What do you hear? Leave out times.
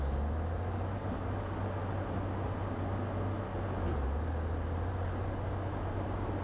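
Caterpillar motor grader's diesel engine running steadily.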